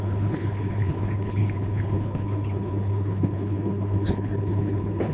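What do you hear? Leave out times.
Coconut water pouring through a small metal strainer into a glass, splashing as the glass fills.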